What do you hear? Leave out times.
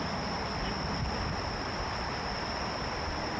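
Insects trilling in one continuous, even, high-pitched tone, over a steady rushing hiss of outdoor background noise.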